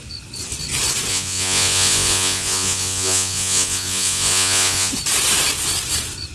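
Plastic meat packaging crinkling and rustling as it is handled and pulled off a slab of raw pork belly.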